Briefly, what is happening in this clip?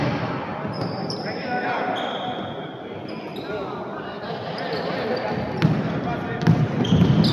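Basketball game sounds in a gym: a ball dribbled on the hardwood court, with players and spectators shouting and talking.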